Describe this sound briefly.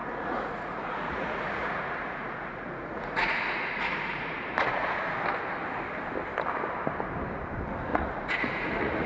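Ice hockey skates scraping and gliding on the ice.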